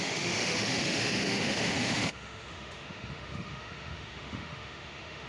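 A heavy truck going past with a loud, even rushing noise that cuts off abruptly about two seconds in. It is followed by quieter construction-site background with the faint, repeated beep of a reversing alarm.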